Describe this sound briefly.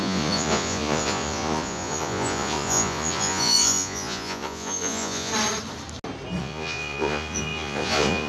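Alexandria tram cars rolling past close by, steel wheels rumbling and clanking over the rails.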